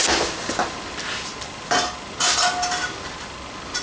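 A shot-up tin can, nearly cut in two, being picked up and handled: several light metallic clinks and clatters over the first three seconds, one with a brief ringing tone.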